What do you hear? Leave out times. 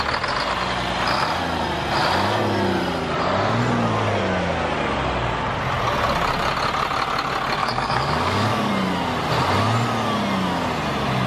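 Caterpillar C7 inline-six turbo diesel in a 2005 Sterling L8500 semi truck, running at a steady idle just after starting.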